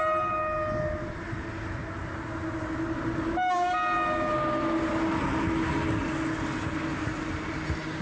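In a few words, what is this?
train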